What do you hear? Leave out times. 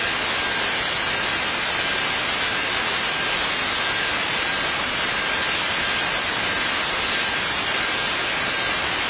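Loud, even static hiss from a TV receiver's FM sound channel as the long-distance TV signal fades out.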